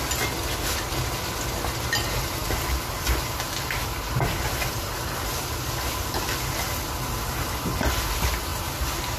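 Pepper, onion and tomato base frying in palm oil with a steady sizzle, as pieces of dried and grilled fish are stirred in with a wooden spoon. The spoon knocks sharply against the pan about four and a half seconds in and again about eight seconds in.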